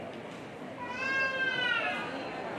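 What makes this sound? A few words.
cry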